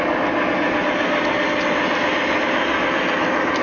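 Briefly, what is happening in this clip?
Recorded diesel-engine sound from a G-scale model diesel locomotive's onboard sound system, playing a steady idle with an even drone.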